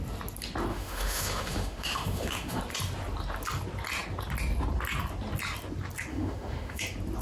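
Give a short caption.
A person chewing mouthfuls of rice and vegetables close to the microphone, full of soft, quick mouth clicks, while mixing food with the fingers.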